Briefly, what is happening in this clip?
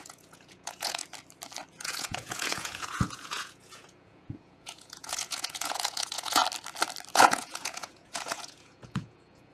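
Foil trading-card pack wrappers being torn open and crinkled by gloved hands, one pack after another.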